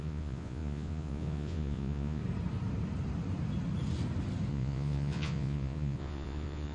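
Loud, steady low rumble of background noise, with two faint knocks about halfway through as a knife meets the wooden chopping block and the metal tray.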